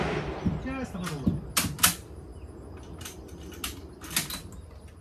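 The echo of an M1 Garand rifle shot dying away over about a second under the covered firing line. It is followed by several short, sharp cracks, a pair about one and a half seconds in and more near the end.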